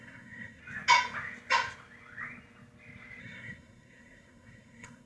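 Hands working hair and elastic hair ties into a ponytail: soft rustling, with two brief, louder rustles about a second and a half and one and a half seconds in. A faint steady hum sits underneath.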